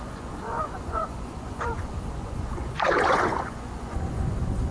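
A released largemouth bass splashing once at the surface as it kicks away from the kayak, about three seconds in. A few faint honk-like waterfowl calls come before it.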